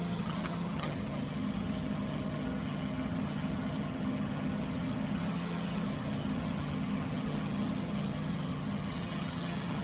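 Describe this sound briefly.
Caterpillar 330C LN excavator's diesel engine running under working load.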